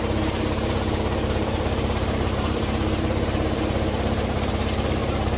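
A small engine running steadily with a fast, even chugging pulse under a constant hum.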